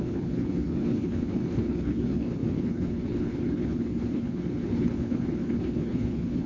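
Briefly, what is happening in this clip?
Cabin noise of a Boeing 767-300 on its takeoff roll: the jet engines running at takeoff power, heard from inside as a steady low rumble with two steady hums.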